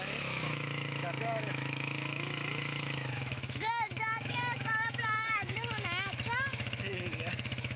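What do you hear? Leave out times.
Motorcycle engine running steadily under way, heard from on the bike.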